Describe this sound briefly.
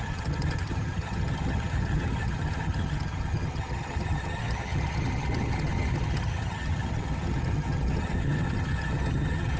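Traxxas X-Maxx RC monster truck's brushless electric motor and drivetrain whining as it drives, heard from on board, over a heavy rumble of the tyres and chassis bouncing along a grassy dirt track.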